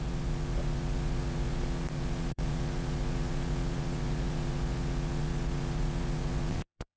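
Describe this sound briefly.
Steady electrical mains hum with faint hiss from the recording's microphone chain.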